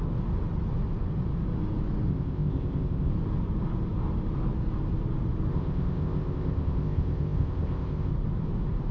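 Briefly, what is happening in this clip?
Steady driving noise of a BMW 220d xDrive F44 Gran Coupé on the road, a constant rumble heavy in the low end.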